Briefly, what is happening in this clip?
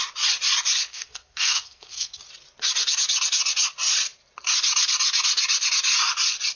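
Hand nail file rasping across acrylic nails in fast back-and-forth strokes, in several runs with short pauses between them, taking the sharp edges off the newly applied acrylic.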